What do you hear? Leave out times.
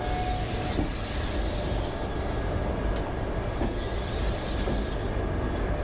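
Passenger train running along the track, heard from inside the coach: a steady rumble of wheels on rails.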